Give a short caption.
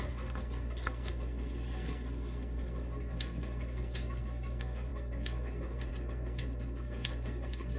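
Grooming scissors snipping a toy poodle's curly face hair around the muzzle.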